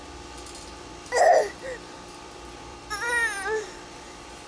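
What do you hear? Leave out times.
A toddler's short, high-pitched vocal calls, about ten of them, each rising and falling in pitch.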